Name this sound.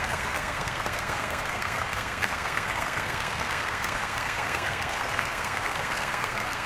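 audience applause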